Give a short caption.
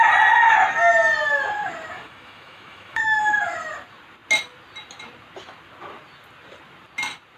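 A rooster crowing.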